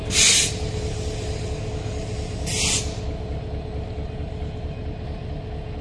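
Diesel locomotive running with a steady low rumble and hum, with two short, sharp air-brake hisses, about half a second and two and a half seconds in, as the coach is being coupled to the train.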